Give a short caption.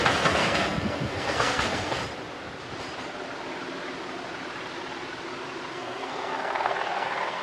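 Diesel-hauled train passing.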